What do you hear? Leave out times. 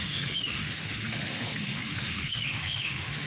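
Water trickling in a flooded rice paddy, a steady wash with short high chirps scattered over it.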